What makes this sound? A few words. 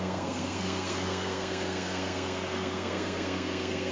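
engine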